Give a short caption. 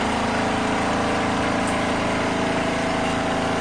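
Spin-dryer tub of a Garatic portable twin-tub washing machine spinning a small load of wet clothes.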